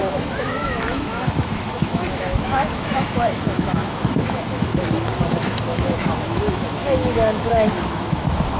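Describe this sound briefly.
Hoofbeats of a horse cantering on grass turf: an uneven run of dull thuds, with faint voices in the background.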